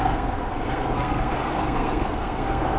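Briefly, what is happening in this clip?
Royal Enfield Himalayan's 411 cc single-cylinder engine running at a steady, even pitch as the motorcycle rides slowly along a dirt track.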